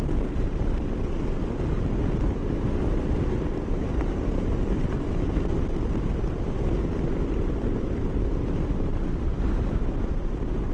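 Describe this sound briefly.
Motorcycle under way at a steady cruising speed, picked up by a camera mounted on the bike: engine drone and wind rush blend into a loud, even low rumble with no change in speed.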